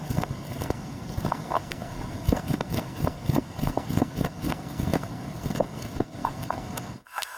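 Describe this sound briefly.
Kitchen knife slicing a lemon on a plastic cutting board.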